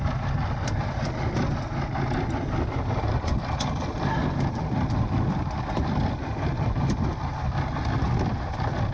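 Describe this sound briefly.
Boat's outboard motor running steadily with a low rumble, under a haze of wind and water noise, with scattered light clicks as a hook and leader are handled on the deck.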